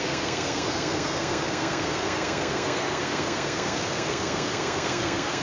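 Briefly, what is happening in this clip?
Steady rush of a rocky mountain stream and small waterfall: an even, unbroken hiss of falling and running water.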